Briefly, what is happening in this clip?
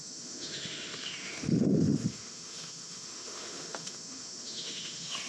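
Steady chorus of crickets.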